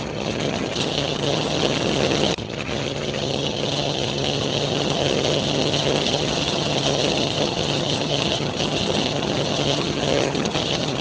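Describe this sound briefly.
Wind rushing over the microphone of a camera on a moving motorcycle, with the bike's riding noise underneath.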